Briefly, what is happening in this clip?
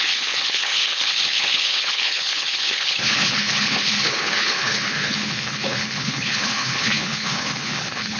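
Slices of meat searing in a hot frying pan, a steady loud sizzle.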